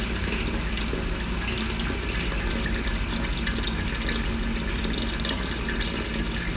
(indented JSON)
{
  "title": "National Gallery, London, UK - Men's Toilets - National Gallery",
  "date": "2016-02-10 16:30:00",
  "description": "Recorded with a pair of DPA 4060s into a Marantz PMD661",
  "latitude": "51.51",
  "longitude": "-0.13",
  "altitude": "26",
  "timezone": "Europe/London"
}